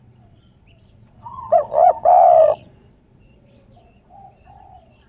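Spotted dove cooing once, a three-note 'kuk 3' coo about one and a half seconds in: two short notes and then a longer one. Faint chirping of other birds around it.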